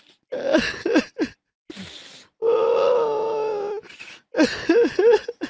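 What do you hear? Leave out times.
A person crying: broken, catching sobs and gasping breaths.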